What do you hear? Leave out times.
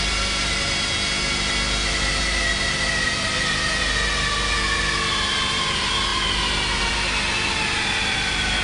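Motor-driven tube expander running in a boiler smoke tube. Its whine holds steady.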